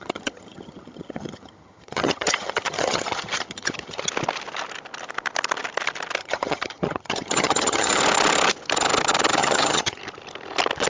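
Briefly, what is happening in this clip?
Ratchet wrench clicking as it backs out the rear seat-belt anchor bolts from the car's floor pan.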